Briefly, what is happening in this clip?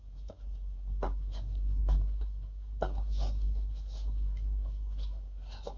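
Handling noise of charging cables and their packaging: scattered light clicks and crinkles at irregular intervals over a low steady rumble.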